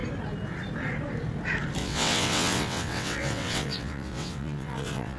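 Birds calling on and off in the background, short repeated calls, with a brief louder burst of noise between one and a half and two and a half seconds in.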